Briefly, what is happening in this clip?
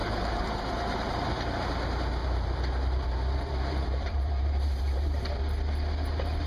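Diesel locomotive engine running steadily under load as the tourist train pulls away, with a few sharp clicks from the carriage wheels on the track.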